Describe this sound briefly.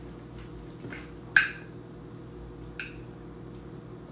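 A metal spoon clinking against a glass plate as food is scooped up: about four sharp clinks with a brief ring.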